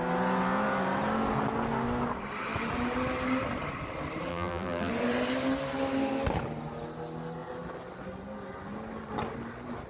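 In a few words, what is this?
car engine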